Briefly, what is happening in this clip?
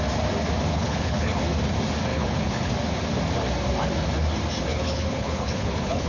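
Cabin sound of a Wright GB Kite Hydroliner hydrogen fuel-cell bus on the move: the electric drive's whine glides up and down in pitch with road speed over a steady road rumble and small rattles.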